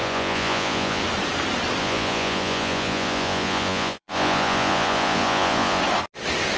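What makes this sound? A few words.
rushing noise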